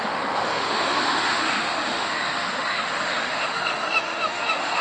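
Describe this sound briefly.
Steady street traffic noise at a tram stop, slowly getting louder.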